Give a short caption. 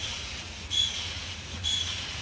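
Steam locomotive approaching.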